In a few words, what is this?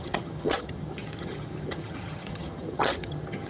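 whip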